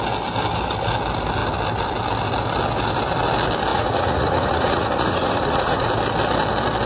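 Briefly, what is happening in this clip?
Gas torch flame burning steadily with a continuous hissing rumble while it heats potassium metal in a steel spoon.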